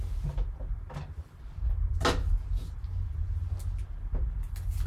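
Gloved hands handling trading cards and hard plastic card holders: a string of light clicks and knocks, the loudest about two seconds in, over a steady low hum.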